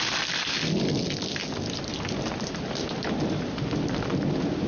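Steady rain falling on the forest and its surfaces, with scattered drops ticking, and a low rumble of thunder that sets in about a second in and rolls on.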